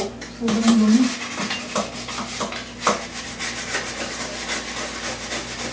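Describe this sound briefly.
Scrubbing with a cleaning brush: a rough rubbing noise broken by scattered knocks and clicks.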